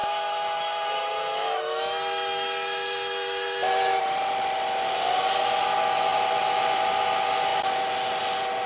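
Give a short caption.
Steam locomotive C12 66's whistle blowing long chord-like blasts.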